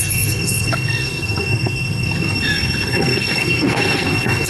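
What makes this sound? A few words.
animal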